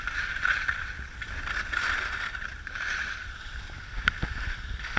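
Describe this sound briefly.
Skis or a board carving across packed, groomed snow on a fast run down a slope.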